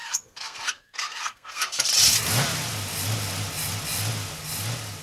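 A few short bursts, then an engine catches about one and a half seconds in and settles into an idle, a low rumble that swells roughly every two-thirds of a second and fades near the end.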